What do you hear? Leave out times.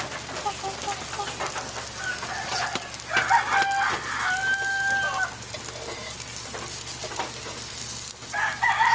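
Mushroom fritters sizzling in oil in a wok over a wood fire, with scattered clicks and crackles.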